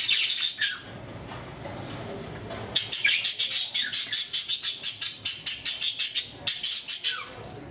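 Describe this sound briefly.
Caged budgerigars chirping in short, high bursts.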